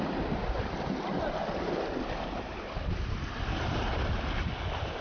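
Sea waves washing against a rocky shore, with wind rumbling on the microphone, heaviest from about three to four and a half seconds in.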